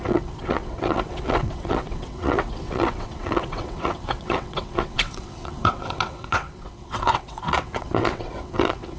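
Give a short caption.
Close-up crunching of a lump of dry white edible clay being bitten and chewed.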